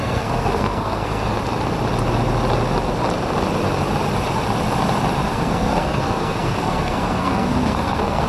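Street ambience: a steady hum of traffic, with engine rumble and tyre noise on a wet road, and wind noise on the microphone.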